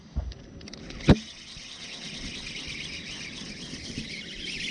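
Fishing reel whirring steadily for several seconds, starting after a sharp knock about a second in.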